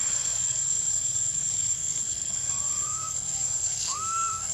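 A young long-tailed macaque giving two short, whistle-like coo calls that rise in pitch, about three and four seconds in, the second louder. A steady high-pitched tone runs underneath.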